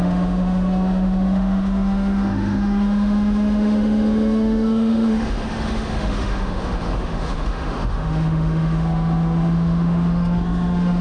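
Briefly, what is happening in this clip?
Porsche Boxster engine pulling hard through the gears. Its pitch climbs in each gear and drops sharply at the upshifts.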